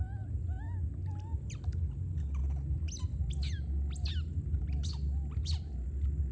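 Short arched calls in the first second, then a string of quick, high-pitched calls that fall steeply in pitch, repeated every half second to a second, over a steady low rumble.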